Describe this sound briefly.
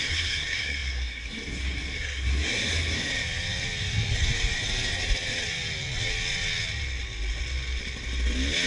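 Honda CR250 two-stroke dirt bike engine revving up and down continuously while being ridden over a rough dirt trail, with wind rumble on the microphone coming and going.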